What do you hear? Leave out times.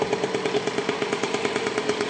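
Trials motorcycle engine running at idle, a rapid, even pulsing over a steady hum that grows slightly louder.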